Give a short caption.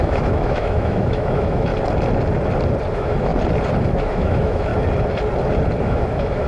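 Steady wind noise on a bicycle's handlebar-mounted camera microphone, mixed with the rolling rumble of the tyres on a tarmac path while riding.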